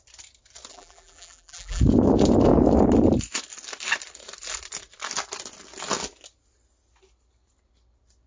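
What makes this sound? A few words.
foil wrapper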